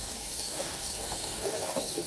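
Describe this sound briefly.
Water running steadily while a scrub brush scrapes and rattles against the metal wire bars of a birdcage, in bursts of rapid strokes with clattering knocks.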